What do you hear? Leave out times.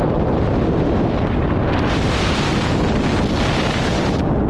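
Single-engine propeller plane's engine and propeller running, with a loud steady rush of wind through the open cabin door buffeting the microphone.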